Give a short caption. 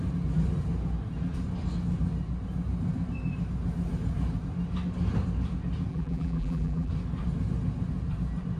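Steady rumble and hum inside a Bombardier Comet IIM passenger coach running at speed, with wheels rolling on the rails and a few light clicks.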